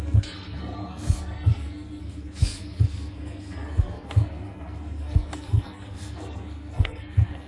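Slow heartbeat-like double thumps: six pairs about a second and a third apart, over a steady low hum.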